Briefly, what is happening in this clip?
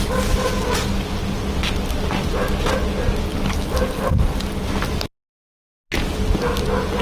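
Food sizzling and crackling as it roasts, with frequent sharp pops.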